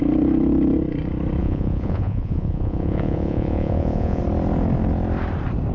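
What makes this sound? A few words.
dirt bike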